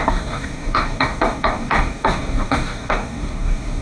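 Chalk tapping and scraping against a blackboard as it writes: a quick, irregular run of sharp clicks that stops about three seconds in.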